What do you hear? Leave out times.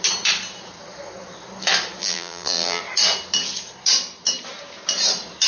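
A metal spoon and a perforated skimmer scrape and knock against the inside of an aluminium kadai, stirring whole spices tempering in a little ghee and oil.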